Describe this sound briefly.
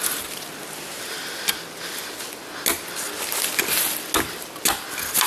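A small hatchet chopping into dry wood.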